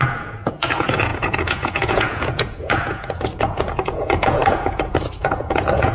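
Rapid metallic clicks and clinks of a Muncie four-speed transmission's steel gears and mainshaft knocking against each other and the aluminum case as the gear assembly is worked through the case opening by hand, some clinks ringing briefly.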